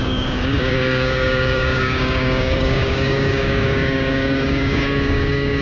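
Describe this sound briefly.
Yamaha RX two-stroke single-cylinder motorcycle engine run hard at full throttle, a high, steady note.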